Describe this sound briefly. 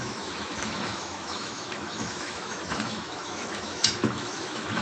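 Spatula stirring chicken pieces and tomatoes in a kadhai, scraping and knocking against the pan over a steady simmer, with a few sharper knocks.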